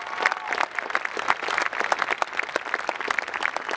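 Large audience applauding: dense, steady clapping that carries on without a break.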